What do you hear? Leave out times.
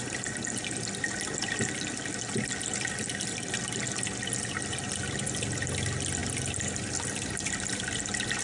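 Aquarium aeration: a continuous stream of air bubbles rising through the tank water, a steady bubbling and trickling with fine crackling pops.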